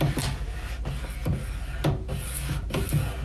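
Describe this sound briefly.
Hands rubbing, pressing and folding 3M Di-noc vinyl film around the edge of a wooden drawer front: irregular scratchy rubbing and crinkling, with scattered clicks and a few sharper knocks, over a steady low hum.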